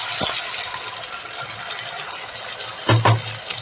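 Steady soft sizzling of onions and tomatoes frying in oil in a pan, with the ground masala paste just added. A brief louder noise comes about three seconds in.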